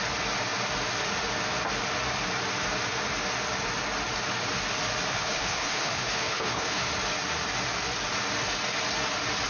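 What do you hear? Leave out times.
Meat slices and onions sizzling steadily in a nonstick wok, with a few light clicks of a spatula against the pan.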